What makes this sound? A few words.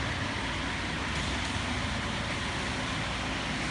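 machinery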